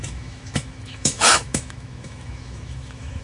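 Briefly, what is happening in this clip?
A person's breath.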